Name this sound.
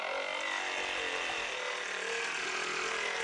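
water pump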